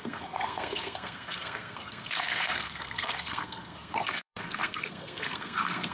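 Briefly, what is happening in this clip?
Water splashing and trickling in a stainless steel bowl as a gutted fish is washed by hand, lifted and dripped, in irregular splashes with a few louder ones. Two brief drop-outs break the sound.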